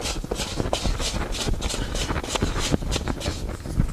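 Hands kneading and pressing a ball of dough on a floured wooden board, in an even rhythm of soft strokes, a few each second. The dough has reached the stage where it no longer sticks.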